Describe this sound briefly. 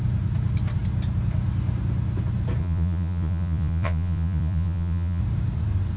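Steady low rumble of an NSW TrainLink Xplorer diesel railcar under way, heard inside the passenger cabin: engine and running gear as the train pulls out of the station.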